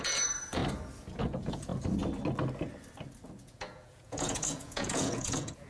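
Powder-coated steel kennel frame panels with wire mesh rattling and knocking as they are swung and fitted together by hand, in irregular bursts of clatter.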